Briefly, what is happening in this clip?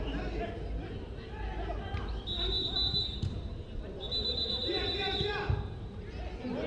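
Soccer players shouting: a loud, drawn-out yell as a shot goes in on the goal, cut off suddenly.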